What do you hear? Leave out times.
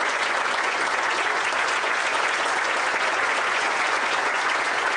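An audience applauding.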